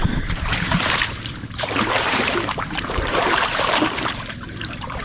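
Boots wading through a shallow creek, water splashing and sloshing with each stride.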